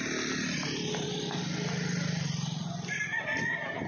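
Motorcycle engines running on a busy street, with a short high call about three seconds in.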